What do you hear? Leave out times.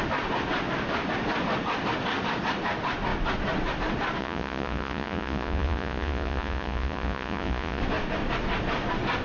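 Two steam locomotives, NSWGR 30 class 3016 and 36 class 3642, double-heading a passenger train up a steep grade under heavy load. Their exhaust beats come in a fast, even rhythm, heard from a carriage window behind them.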